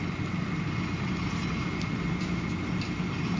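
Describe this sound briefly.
Steady low rumble of outdoor background noise, with a thin steady high whine and a few faint clicks scattered through it.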